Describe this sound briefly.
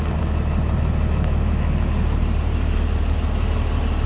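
Cummins ISB 6.7 inline-six diesel of a 2016 Freightliner M2 box truck idling steadily, heard from inside the cab as a loud, even low hum.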